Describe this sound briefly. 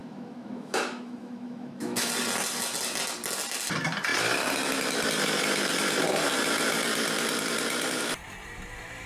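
Stihl two-stroke chainsaw running hard with an even, rapid pulsing.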